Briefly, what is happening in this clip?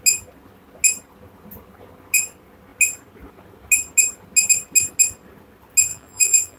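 Piezo buzzer on a homemade Arduino measuring tool giving short high beeps at irregular intervals, at times in quick runs.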